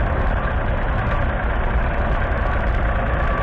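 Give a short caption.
David Brown 770 Selectamatic's 2.4-litre three-cylinder diesel engine running steadily as the tractor drives with a mounted plough.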